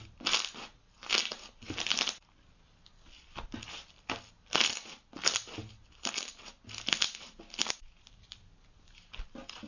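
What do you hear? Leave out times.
Pink slime being stretched, folded and pressed by hand, giving runs of sharp sticky pops and clicks.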